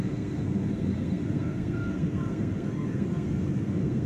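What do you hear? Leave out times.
Cabin noise inside an Airbus A320-family jet airliner in flight: a steady, even drone of the turbofan engines and airflow, strongest in the low range with a constant hum.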